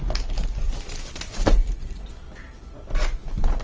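Cardboard trading-card boxes being handled and set down on a table: several light knocks, with a stretch of rustling about a second in.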